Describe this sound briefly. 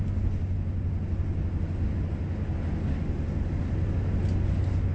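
Interior running sound of a KiHa 28 diesel railcar under way: its DMH17H horizontal eight-cylinder diesel engine drones steadily over wheel and rail noise.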